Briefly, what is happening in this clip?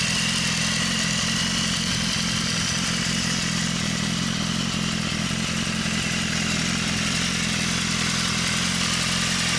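BMW S1000RR's inline-four engine idling through its stock exhaust.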